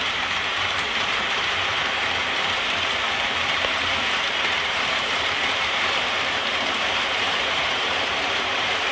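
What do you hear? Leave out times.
Model passenger train of ÖBB Eurofima coaches rolling over the track.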